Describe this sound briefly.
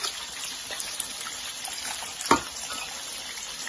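Soaked basmati rice poured from a metal bowl into a large pot of nearly boiling water, over a steady watery hiss. A spoon scraping the bowl makes a few sharp metal clinks.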